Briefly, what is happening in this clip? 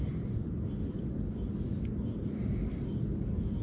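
Night insects droning on one steady high pitch over a low continuous rumble.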